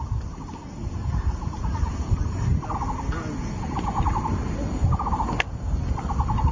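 Taiwan barbet calling: short trills, each a quick run of hollow notes, repeated about once a second, over a steady high hiss.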